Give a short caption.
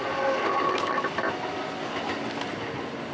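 Kintetsu 22000 series ACE electric limited express running past on the rails, its wheels clicking over the rail joints, the sound fading as the train draws away.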